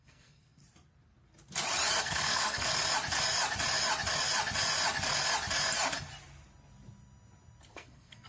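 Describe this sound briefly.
Scattered light clicks.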